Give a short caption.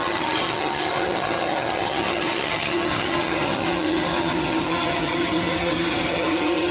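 Pickup truck engine revving hard under heavy load while dragging a truck-pulling sled.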